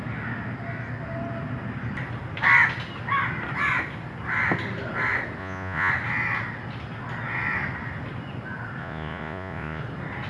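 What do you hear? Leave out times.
A crow cawing.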